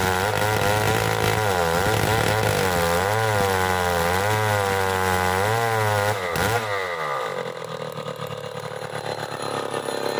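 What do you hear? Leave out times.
Old chainsaw ripping lengthwise along the grain of a hard marsawa batu log, the engine running at full throttle under load with a wavering pitch.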